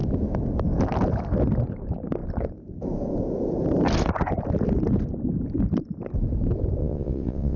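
Seawater sloshing and gurgling around a GoPro action camera as it drops into the surf and goes under, heard muffled and dull, with wind buffeting the microphone once it is back above the water.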